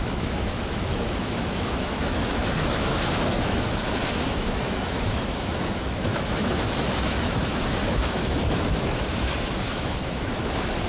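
Ocean surf, waves washing in and out, the wash swelling several times.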